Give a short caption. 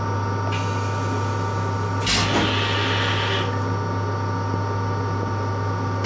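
Toilet in an M7 railcar restroom flushing.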